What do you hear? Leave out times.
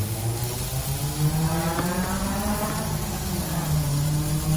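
An engine running.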